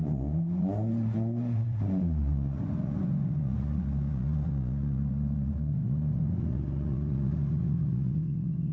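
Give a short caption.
Toyota Vios four-cylinder engine heard through an aftermarket HKS exhaust with a re-done elbow pipe, being revved.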